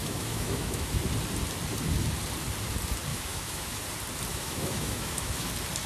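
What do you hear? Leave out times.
Steady rain falling.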